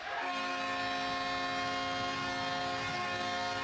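Loud, steady multi-note horn chord sounding for about three and a half seconds, then cutting off suddenly.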